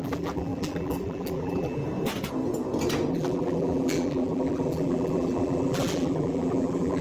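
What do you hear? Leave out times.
Flywheel-driven mechanical forging press running with a steady rumble, punctuated by irregular sharp metallic knocks as red-hot steel pin blanks are struck in the die and handled with tongs.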